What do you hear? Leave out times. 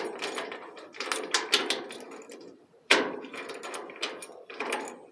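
Keys and a rim lock on a metal door being handled: a string of metallic clicks, knocks and rattles.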